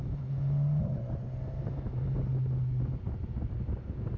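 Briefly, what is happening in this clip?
Motorcycle engine heard from the rider's seat, with road and wind noise.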